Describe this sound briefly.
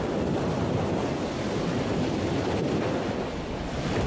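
Rough surf.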